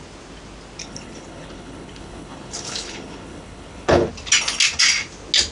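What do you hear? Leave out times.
Glass bottle and glass blender jug.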